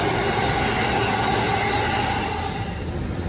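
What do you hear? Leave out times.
A Keihin-Tohoku Line E233-1000 series electric train pulling away: the whine of its traction motors holds several steady tones that creep slightly up in pitch over the rumble of wheels on rail.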